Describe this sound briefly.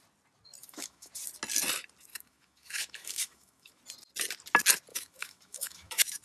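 Small metal hand trowel scraping and scooping through gritty potting mix in a terracotta pot: short rough scrapes in irregular bursts.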